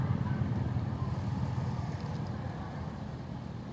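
Low rumble of a motor vehicle going by, slowly fading away.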